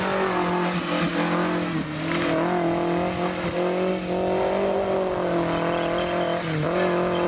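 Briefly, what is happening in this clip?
Engine of a caged Suzuki Samurai off-road 4x4 revving hard under load. Its pitch holds high with several brief dips as the throttle is lifted and reapplied.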